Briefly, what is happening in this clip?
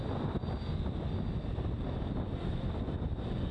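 Motorcycle riding in city traffic: steady engine and wind rush.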